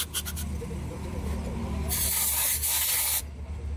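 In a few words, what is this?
spray gun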